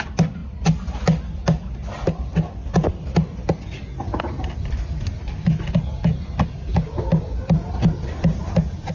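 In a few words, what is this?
ceramic tile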